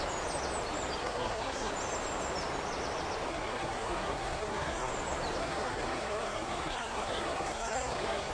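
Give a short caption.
Steady rush of flowing river water, with small birds singing high above it now and then in short chirps and quick trills.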